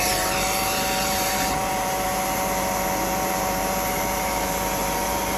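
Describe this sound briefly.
Carpet-cleaning machine motor running with a steady whine.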